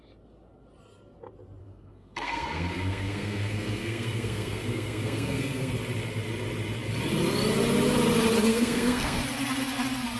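Small multirotor drone's motors starting abruptly about two seconds in with a steady hum, then spinning up into a rising whine a few seconds later as it lifts off.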